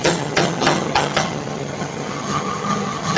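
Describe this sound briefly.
A mallet driving a woodworking chisel into a piece of wood, in runs of quick sharp blows broken by short pauses.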